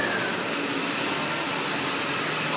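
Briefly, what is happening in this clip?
BMW E36 M3's S50 straight-six engine being started from inside the cabin: a few clicks.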